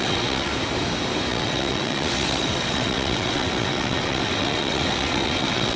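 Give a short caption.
Jet engines of an Airbus A320-family airliner on the runway, a steady roar with no break.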